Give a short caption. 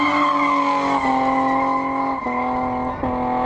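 Car engine running at a steady high pitch.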